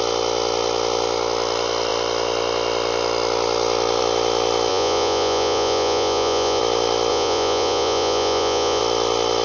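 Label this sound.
air compressor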